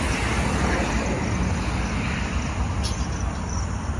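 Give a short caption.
Insects chirping steadily in a high, evenly pulsing pattern over a low, constant traffic rumble.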